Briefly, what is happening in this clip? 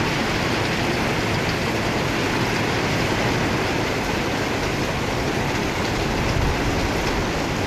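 Heavy rain falling steadily onto a waterlogged street, a continuous even hiss of the downpour.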